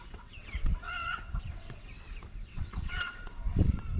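Chickens calling in short calls, two clearer ones about a second in and about three seconds in, over a low rumble.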